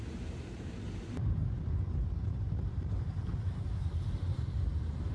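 Steady low rumble of a car driving on a wet road, heard from inside the cabin. About one and a half seconds in, the sound changes abruptly: the upper hiss drops away and the low rumble gets louder.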